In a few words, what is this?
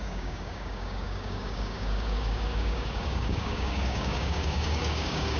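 motor vehicle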